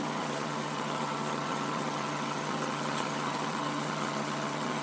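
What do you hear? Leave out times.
Steady machine hum holding several fixed pitches.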